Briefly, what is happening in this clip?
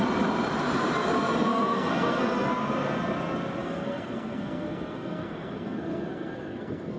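Alstom Citadis electric tram pulling away from the stop, its traction motors whining and rising steadily in pitch as it accelerates.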